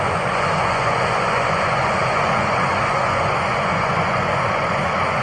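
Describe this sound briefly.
Canadair CL-44's four Rolls-Royce Tyne turboprop engines running at taxi power as the aircraft rolls along the taxiway, a steady, unchanging engine noise.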